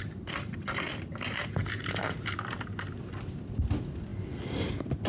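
Handling noise from plastic toy train cars: a run of light clicks and rustles, then a dull thump about four seconds in.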